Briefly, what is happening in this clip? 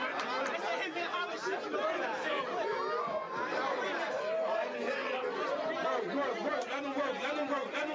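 A crowd of people shouting and talking over each other in an excited reaction to a rap battle punchline, many voices overlapping without pause.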